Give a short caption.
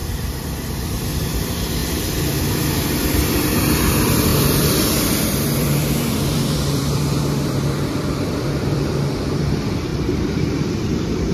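Electric freight train passing close by.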